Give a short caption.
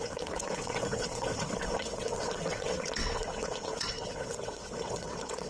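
Gulai curry sauce around a whole chicken simmering in the pot as it reduces, a dense steady crackle of small popping bubbles.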